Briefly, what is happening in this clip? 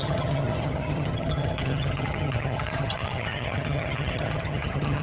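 Several basketballs being dribbled at once on a hardwood court, a busy, irregular patter of bounces during a ball-handling drill, with voices talking in the background.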